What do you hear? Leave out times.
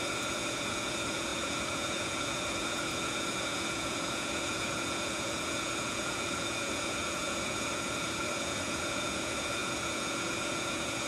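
Steady machine hum of running lab equipment: an even fan-like hiss with several steady whining tones, unchanging throughout.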